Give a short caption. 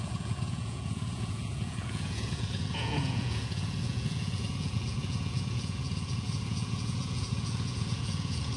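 A small engine running steadily somewhere off in the distance, a continuous low drone at constant pitch.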